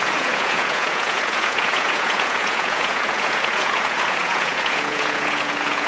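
Large concert audience applauding steadily. About five seconds in, a faint steady held note joins beneath the clapping.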